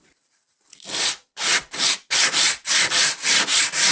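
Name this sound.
sandpaper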